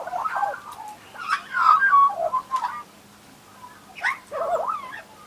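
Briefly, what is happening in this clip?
Australian magpies warbling: a string of short phrases of gliding, warbled calls.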